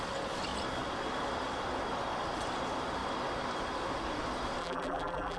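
Steady rushing outdoor noise of a bike ride: passing road traffic and strong wind buffeting the microphone, with a few faint high chirps.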